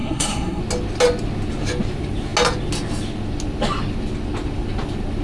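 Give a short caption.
Small metal parts and tools being handled, giving scattered light clicks and clinks over a steady low hum.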